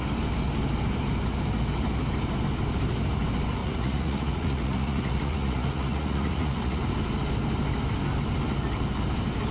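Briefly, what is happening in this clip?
Mahindra Arjun Novo 605 diesel engine running steadily under load, driving a combine harvester's threshing and grain-unloading machinery.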